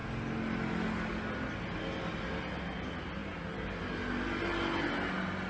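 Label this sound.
road traffic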